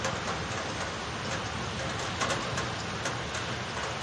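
Heavy rain from a thunderstorm falling steadily, with scattered sharp taps of drops striking something close to the microphone.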